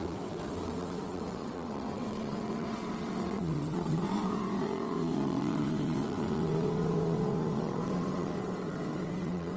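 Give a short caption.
Diesel engine of a Hino 500 dump truck loaded with sand, pulling hard up a hill, over the hiss of tyres on a rain-soaked road.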